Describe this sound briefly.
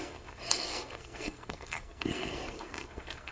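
Close-up mouth sounds of biting and chewing a nori-wrapped sushi burrito, with wet chewing and many small crunchy crackles right through, over a faint steady low hum.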